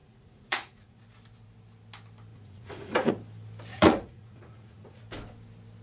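Handling noise as a Bosch GET 75-150 random orbital sander is lifted out of the foam insert of its plastic case and set down on the bench: a few separate knocks and bumps of hard plastic, the loudest about four seconds in.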